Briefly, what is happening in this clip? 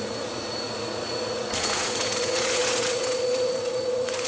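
Bagless upright vacuum cleaner running over carpet: a steady motor hum with a whine, broken again and again by bursts of crackling as it sucks up a pile of dumped lint, dirt and confetti stars.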